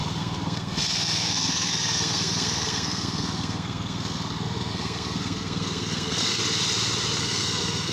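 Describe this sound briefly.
Engine-driven portable rice thresher running steadily, with bursts of rustling and crunching as bundles of rice stalks are fed into its threshing drum.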